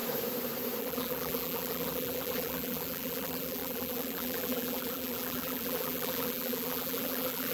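Steady, dense buzzing hum of a honeybee swarm crawling and flying around an open hive box, a swarm whose queen is missing.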